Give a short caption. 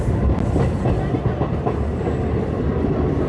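Running noise of a DMU passenger train at speed, heard from on board: a steady rumble.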